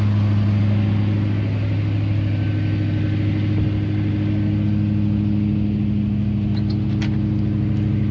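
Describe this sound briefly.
1962 Mercury Monterey's 352 FE V8 idling steadily, with a few light clicks over it.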